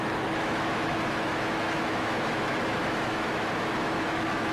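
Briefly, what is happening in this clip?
Combine harvester running while harvesting, heard from inside the cab.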